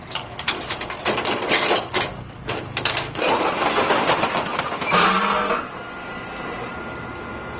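Metallic clicking and clattering of a padlock being unlocked at the base of a metal roller shutter, the shutter's slats rattling. About three seconds in, the sharp clicks give way to a longer, rushing rattle.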